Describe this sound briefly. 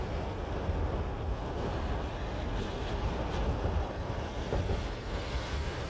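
Steady rain and gusting wind in a thunderstorm, with wind buffeting the microphone in low rumbling gusts.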